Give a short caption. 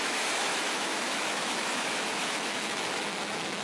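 Soyuz ST-B rocket's kerosene-oxygen first-stage engines (RD-108A core and four RD-107A boosters) at liftoff.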